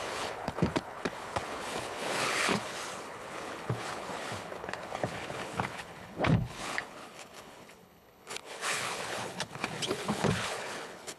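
Clicks and knocks from a 2006 Renault Megane's interior fittings being handled, first the door-panel controls and then the glove compartment opening, with rustling between them. A sharp knock about six seconds in is the loudest.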